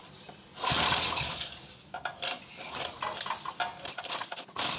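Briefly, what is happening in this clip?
Metal tools clicking and clinking against the parts of a small petrol water-pump engine worked on by hand, with irregular clicks and knocks and a few longer rasps.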